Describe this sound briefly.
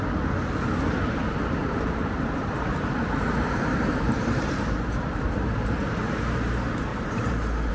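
Steady road traffic on a wide multi-lane city street.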